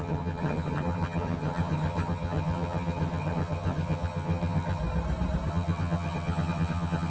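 Spin bike being pedalled, its flywheel turning a 3 kW electric-bike hub motor by contact with the motor's tyre: a steady whirring rumble with a hum held at an even pitch.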